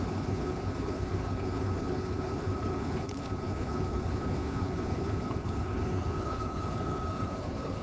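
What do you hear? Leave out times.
Steady vehicle driving noise heard from a moving vehicle: engine and road rumble, with a thin, steady high-pitched whine over it.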